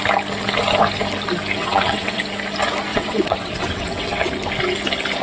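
Paneer cubes shallow-frying in hot oil in a pan, the oil sizzling steadily with dense small crackles and pops.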